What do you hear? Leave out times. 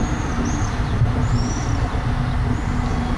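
Steady low rumble of city street traffic.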